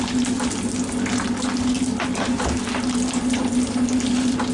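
Hands kneading and squeezing a wet, sticky dough of flour, eggs, butter, oil and milk in a glass bowl: irregular soft squelching and crackling, over a steady low hum.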